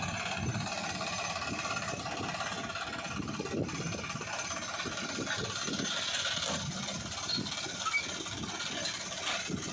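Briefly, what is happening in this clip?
John Deere 5038 D tractor's diesel engine running under varying load as it drives a borewell pipe-lifting winch.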